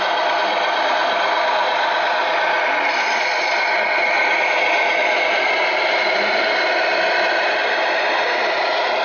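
Radio-controlled model truck running: a steady mechanical rattle and whir, with a brief hiss about two and a half seconds in.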